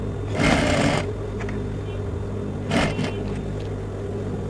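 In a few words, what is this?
sewing machine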